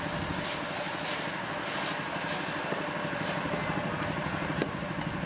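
A small engine idling steadily: an even low hum with a fast pulse.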